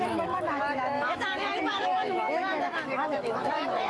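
Several women talking over one another in a group: overlapping chatter, with no single voice clear.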